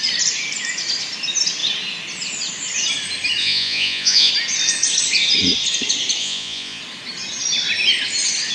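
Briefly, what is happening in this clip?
Dawn chorus in woodland: many songbirds singing at once, their chirps and trills overlapping without a break.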